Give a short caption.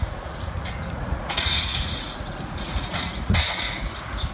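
Metal wire grill grate rattling and scraping as it is handled, in several short bursts.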